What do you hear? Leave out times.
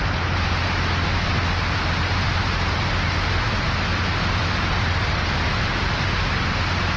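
Cessna 140A light aircraft heard from inside the cabin: its single piston engine runs at steady power, a constant low drone under loud, even wind hiss, with no change in pitch or level.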